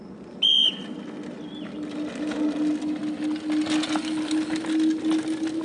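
A short, sharp whistle blast just under a second in. Then the steady buzz of a downhill mountain bike's freehub ratchet as the rider coasts down, growing louder, with tyres knocking over rock.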